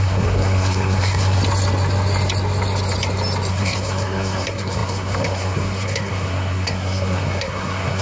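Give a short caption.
Komatsu D53P bulldozer's diesel engine running steadily at a low hum, with frequent sharp clicks and clanks throughout.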